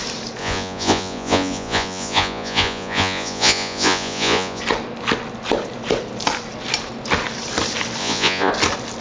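Wooden spoon stirring a stiff breadcrumb and cheese stuffing in a stainless steel bowl: a steady rhythm of clacks against the bowl, about two or three a second, with a scraping, mashing sound between strokes.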